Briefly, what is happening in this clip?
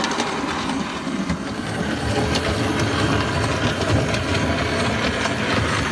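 00 gauge model train running on its track, a continuous mechanical running noise of motor and wheels.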